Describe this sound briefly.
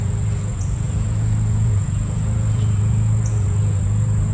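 Insects calling in one unbroken high-pitched drone, over a steady low hum.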